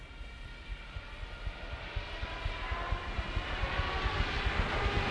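Film sound of a dive bomber approaching overhead: a deep rumble with a slowly rising whine, growing steadily louder, under several steady held tones.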